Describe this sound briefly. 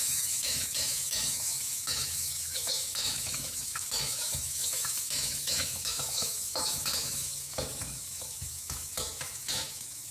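Chopped garlic, shallots and spices sizzling in hot oil in a stainless steel wok, while a metal spatula scrapes and taps against the pan as they are stir-fried.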